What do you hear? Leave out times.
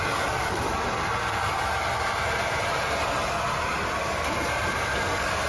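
Steady low machine rumble of bakery equipment.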